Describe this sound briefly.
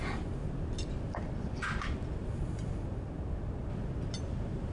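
Chef's knife cutting through stuffing waffles on a wooden cutting board: a few faint crunches and taps.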